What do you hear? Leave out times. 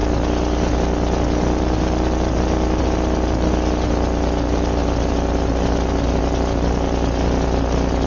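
Light sport aircraft's propeller engine heard from inside the cabin, running steadily with its pitch easing down in a few small steps as power is reduced.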